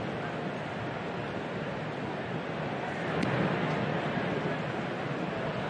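Steady ballpark crowd noise with one sharp pop about three seconds in, a pitch smacking into the catcher's mitt.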